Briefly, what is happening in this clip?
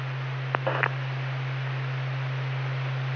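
Police scanner radio channel open with no voice: steady static hiss over a low hum.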